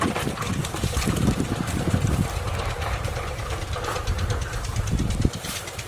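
A low steady rumble under light rustling and clicking as PVC pipe eel traps are handled and carried through grass.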